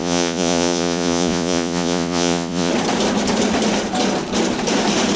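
A small engine or motor running steadily, with irregular knocks and rattles over it.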